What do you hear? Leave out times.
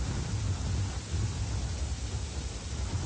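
Wind buffeting the microphone outdoors.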